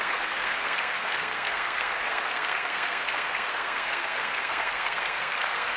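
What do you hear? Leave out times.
Audience applauding.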